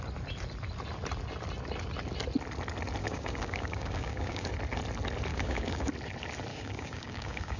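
Snail and young bamboo soup boiling in a wok, a steady bubbling and crackling with a few soft knocks.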